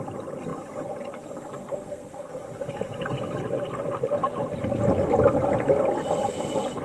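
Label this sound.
water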